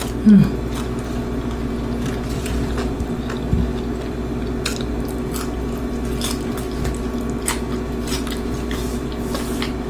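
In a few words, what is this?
eating chips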